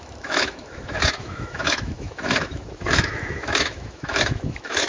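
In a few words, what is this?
footsteps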